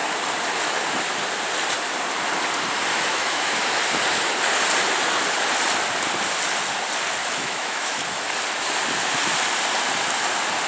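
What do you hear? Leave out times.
Waves washing in and splashing against rocks along the shore, a steady surf noise that swells a little now and then, with some wind.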